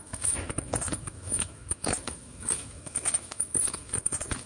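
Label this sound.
footsteps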